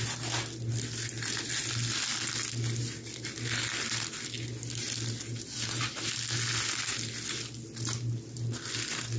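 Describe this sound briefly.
Hands tearing and pulling apart flaky, layered pan-fried flatbread (sabayad), the crisp browned layers crackling and rustling irregularly as they separate.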